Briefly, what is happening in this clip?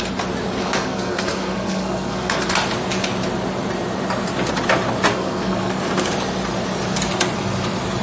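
Canon imageRunner 1435iF copier running a two-sided copy job.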